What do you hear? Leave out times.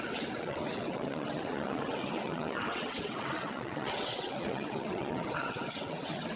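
Plastics-processing machinery running: a steady low hum and mechanical din.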